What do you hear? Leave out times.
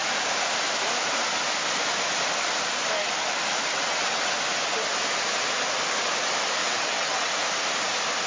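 Waterfall: water pouring over cascades into a pool, a steady, unbroken rush with most of its energy in the higher range.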